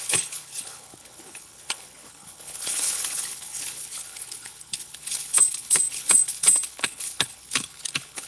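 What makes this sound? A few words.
digging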